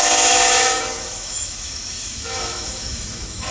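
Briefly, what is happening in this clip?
Train horn sounding.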